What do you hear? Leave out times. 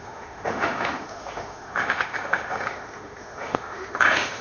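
Cashews and raisins frying in hot ghee in a pan: irregular small crackles and pops over a faint sizzle.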